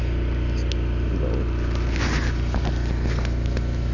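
A steady low engine hum, with scattered sharp clicks and a brief rustle about two seconds in.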